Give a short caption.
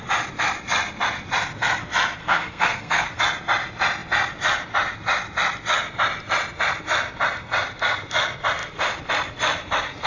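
00 gauge model train running along the track.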